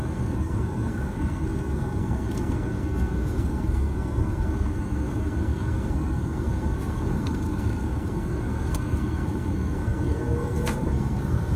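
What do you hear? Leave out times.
Airbus A330-200 with Rolls-Royce Trent 700 engines taxiing, heard from inside the cabin at a window seat beside the engine. A steady low rumble runs under a faint, steady engine whine.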